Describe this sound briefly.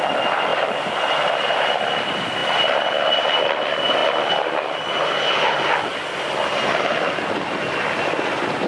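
PZL W-3A Sokol helicopter flying with its twin turboshaft engines and rotors running: a steady high turbine whine over dense rotor noise, swelling and fading as it circles.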